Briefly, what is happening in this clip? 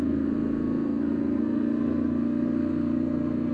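Ducati Monster 1100's air-cooled L-twin engine running at cruising speed on the road, heard from the rider's seat.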